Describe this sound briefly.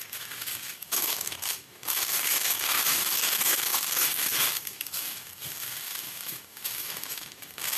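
Small plastic bags of diamond painting drills and clear plastic packaging crinkling as they are handled, in several separate bursts of rustling.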